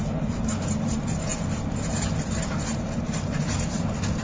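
A pen writing on paper: short, irregular scratching strokes as letters are written by hand, over a low steady hum.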